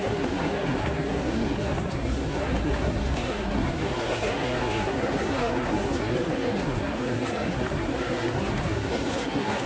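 Double-stack intermodal well cars of a freight train rolling past close by: a steady rumble of steel wheels on rail with clickety-clack over the rail joints and a few short, high wheel squeaks. The noise begins to ease near the end as the last car clears.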